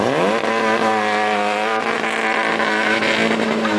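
Peugeot 205 rally car's engine accelerating hard out of a tight corner: the revs climb steeply at first, then hold high. Right at the end the pitch drops for an upshift.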